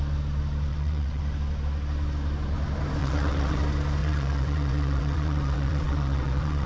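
Scania S770's 16.4-litre V8 diesel idling steadily. About three seconds in, a louder hiss joins it.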